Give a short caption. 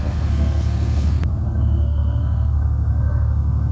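Freight train of tank cars rolling past close by: a loud, steady low rumble of the wheels on the rails.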